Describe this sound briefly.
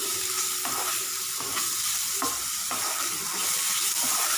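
Grated carrot and onion sizzling in hot oil in a kadai while a wooden spatula stirs them, scraping against the pan a few times.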